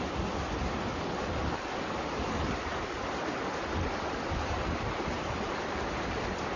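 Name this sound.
river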